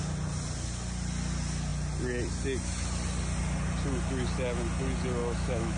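Pressure-washing rig's engine running steadily, a constant low hum with a steady hiss above it.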